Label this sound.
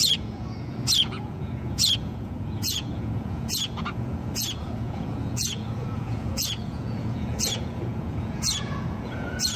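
sparrow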